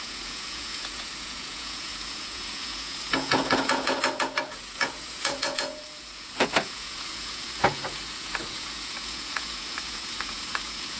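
Vegetables sizzling steadily in a frying pan on a gas camp stove. A few seconds in, a metal spoon knocks sharply in two quick runs, each knock ringing briefly, followed by a few single taps.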